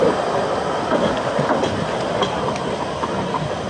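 Narrow-gauge railway carriages rolling past over the track, their wheels clacking over rail joints. A few separate sharp clacks come between about one and two and a half seconds in, and the sound gets fainter as the train draws away.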